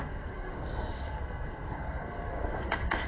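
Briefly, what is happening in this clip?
Skateboard at a concrete skatepark: about a dozen sharp clacks and slaps of the board on concrete and metal, scattered through.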